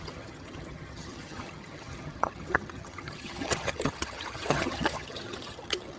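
Shallow sea water lapping and sloshing at a rocky shoreline, with light wind on the microphone. A few small clicks run through the later part, and a dull knock comes about four and a half seconds in.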